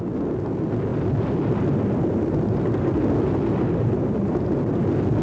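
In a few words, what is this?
rockfall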